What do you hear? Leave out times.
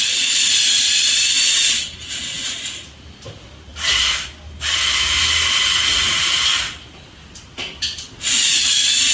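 Small electric motors and gearing of a LEGO Technic model crane whirring in a series of stop-start bursts.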